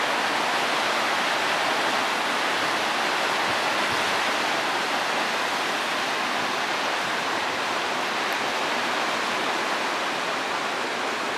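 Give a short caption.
Köprüçay River rapids rushing over boulders.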